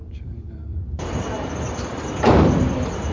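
Low rumble of a car cabin, then an abrupt switch to louder noise of traffic at the roadside, with a steady high hiss. A single sharp thump about two and a half seconds in is the loudest sound.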